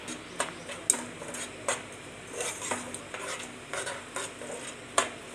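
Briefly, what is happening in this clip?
Steel spoon stirring melting sugar in a saucepan, scraping the bottom and knocking against the sides in quick irregular strokes.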